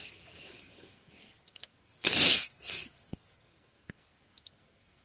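A hissing breath into the microphone, then a short, loud burst of breath noise about two seconds in with a smaller one just after, and a few faint mouse clicks.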